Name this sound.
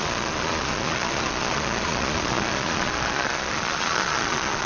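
car engine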